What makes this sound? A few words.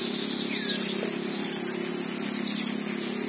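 insects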